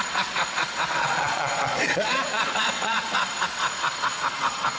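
An alarm bell ringing in quick, even strikes, about six a second.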